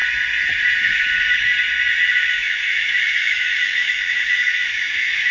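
N gauge Class 85 electric locomotive model running with DCC sound: an ESU V5 nano decoder playing a Class 85 sound file through a sugar cube speaker. It gives a steady, even hissing whirr with no change in pitch.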